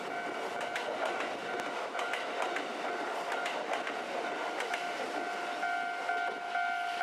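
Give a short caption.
Level-crossing warning bell ringing in a steady repeating beat while Kintetsu electric express trains pass.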